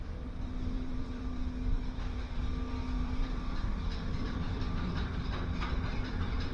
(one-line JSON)
{"title": "Ferry Engine Room, Feock, Cornwall, UK - Pulling Chains and Engine Room (Binaural Recording)", "date": "2013-03-05 15:00:00", "description": "A short binaural recording of the chain pulleys and the engine room, from inside the Estuary Ferry.", "latitude": "50.22", "longitude": "-5.03", "timezone": "Europe/London"}